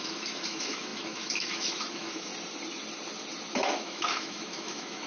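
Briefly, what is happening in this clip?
Pot of chicken and millet soup boiling on a gas stove, bubbling steadily. A few sharp clicks break in.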